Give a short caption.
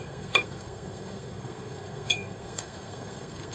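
Glass pipette and small glass beakers clinking lightly against each other: about eight separate clinks, each with a brief high ring.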